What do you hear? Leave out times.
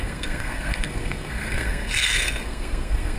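Footsteps and rustling on dry debris and brush, with wind noise on a head-mounted camera.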